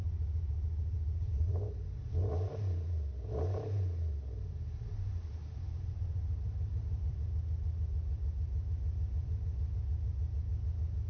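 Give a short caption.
2019 Ram pickup's exhaust through a Magnaflow 19433 bolt-on replacement muffler, idling with a low, steady note.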